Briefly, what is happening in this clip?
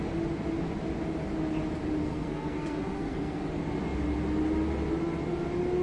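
Scania L94UB single-deck bus heard from inside the saloon: the diesel engine and road noise run steadily.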